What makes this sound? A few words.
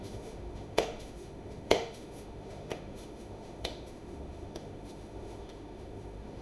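dough patting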